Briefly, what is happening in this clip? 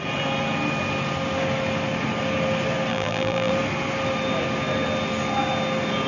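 JCB 3DX backhoe loader's diesel engine running steadily under load as the backhoe arm lifts garbage, with several steady whining tones over the engine noise.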